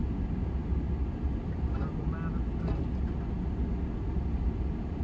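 Steady low rumble of a vehicle driving slowly on a rough dirt track, engine and tyre noise heard from inside the cab. A few brief high chirps sound about one and a half seconds in.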